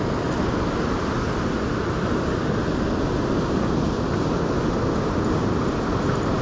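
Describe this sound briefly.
Steady, dense rumbling noise of wind on the microphone and surf on the beach, unchanging throughout.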